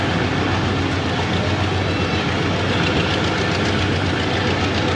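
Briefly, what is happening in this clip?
Diesel locomotive engine running steadily at the head of a passenger train, heard from on board.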